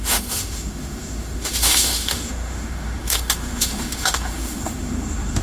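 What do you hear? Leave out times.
Scattered sharp knocks and taps of bamboo poles being handled and worked with a machete, coming in irregular clusters. A steady high-pitched insect drone sits behind them.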